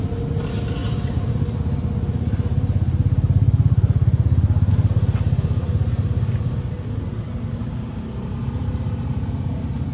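A thin, steady, high-pitched insect drone, with a low engine hum that swells and fades around the middle.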